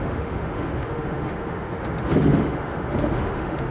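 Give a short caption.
Steady road and engine noise inside a moving car's cabin.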